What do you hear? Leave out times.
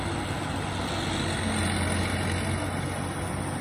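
New Holland FX48 forage harvester running steadily under load while it chops whole corn plants and blows the chopped fodder into a trailer. The drone swells louder several times with a rising and falling high whine.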